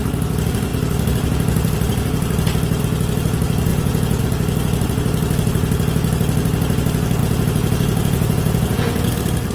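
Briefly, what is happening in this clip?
Straight-piped Briggs & Stratton Vanguard V-twin engine in a garden tractor running steadily at idle.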